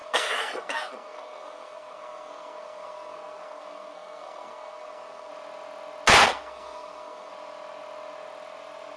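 .44 Magnum revolver firing a single loud shot about six seconds in, over a steady hum. A shorter, quieter burst of noise comes about half a second in.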